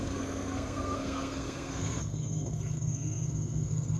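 Diesel train running steadily in the distance, with a short rising-and-falling whistle twice. About two seconds in, the sound changes to insects trilling steadily over a low hum.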